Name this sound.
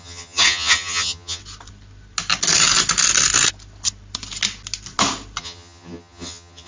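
glass cutter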